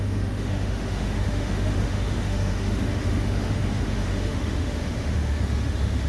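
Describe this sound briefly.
Cessna 152's four-cylinder Lycoming engine and propeller droning loudly through the cabin in flight, its low tone shifting in pitch a couple of times.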